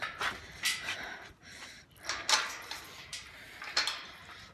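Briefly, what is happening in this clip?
Keys and a metal chain and padlock clinking and knocking on a steel gate as it is unlocked: a few sharp clicks and knocks.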